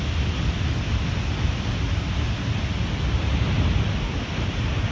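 Steady rushing noise of Havasu Falls, a tall waterfall plunging into a pool, heard close to its base, heaviest in the low, deep range.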